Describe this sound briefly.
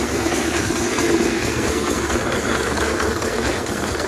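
Engine of a concrete mixer running steadily.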